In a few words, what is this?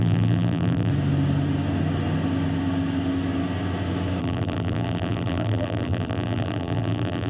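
truck engine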